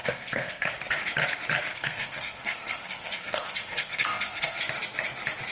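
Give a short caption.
Boston terriers panting hard after exercise, short breaths repeating in a fast, steady rhythm.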